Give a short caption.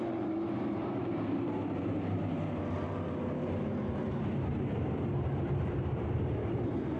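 A field of USRA Modified dirt-track race cars running at speed, their V8 engines blending into one steady, loud sound.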